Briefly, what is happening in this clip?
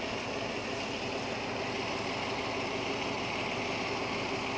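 Diesel engine of a VR Class Dr16 locomotive running steadily, slowly growing louder.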